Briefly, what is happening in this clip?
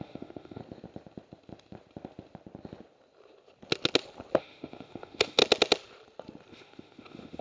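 Paintball markers firing rapid strings of shots.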